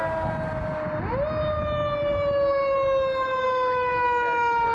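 Fire engine siren wailing: it slides slowly down in pitch, swoops back up about a second in, slides slowly down again, and rises once more near the end. A low rumble runs underneath.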